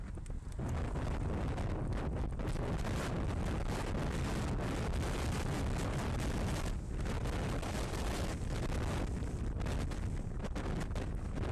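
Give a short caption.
Wind buffeting the microphone of a TomTom Bandit action camera carried on a moving bicycle.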